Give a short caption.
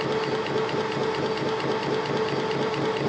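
Metal lathe spinning a BMW motorcycle connecting rod on a faceplate while a cutting tool takes metal off the rod's big end to lighten it. It runs steadily with a constant hum and a fast, even rhythmic beat.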